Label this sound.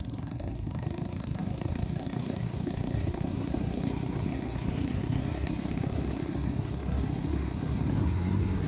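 engine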